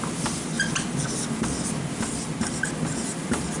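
Marker writing on a whiteboard: faint, short scratchy strokes and small squeaks, over a low steady room hum.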